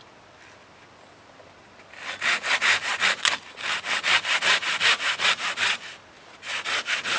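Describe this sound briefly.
Hand saw cutting into the trunk of a standing tree: rapid back-and-forth rasping strokes through the wood.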